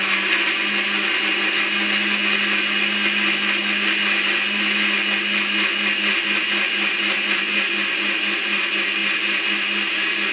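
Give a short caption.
Electric mixer grinder (mixie) blending milk and chopped apple into a milkshake, its motor running loud and steady.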